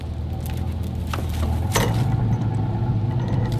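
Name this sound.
pickup truck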